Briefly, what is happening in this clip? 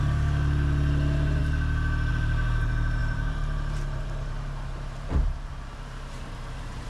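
Toyota Corolla sedan's petrol engine idling steadily on a cold start after sitting unstarted for about a week.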